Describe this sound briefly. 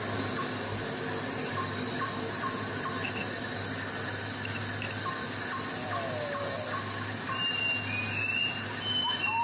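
Crickets chirping in a steady, pulsing high trill.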